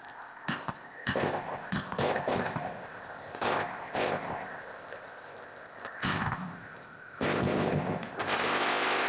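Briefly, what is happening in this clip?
A 23-shot, 500-gram consumer repeater cake (Hot Shot's Tongues of Fire) firing.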